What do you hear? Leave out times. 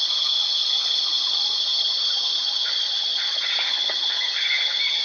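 Steady high-pitched chorus of crickets and other insects.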